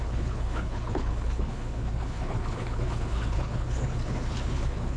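Boat motor running steadily, a low even hum.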